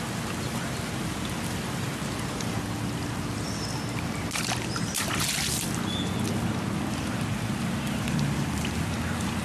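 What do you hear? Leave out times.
Steady wash of light rain and trickling water on wet pavement, with a faint low hum underneath.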